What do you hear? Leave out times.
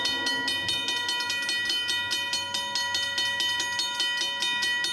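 Railroad grade-crossing warning bell ringing rapidly and steadily, while an approaching diesel locomotive's horn sounds in the distance for the crossing.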